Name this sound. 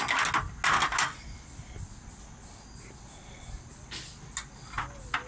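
table top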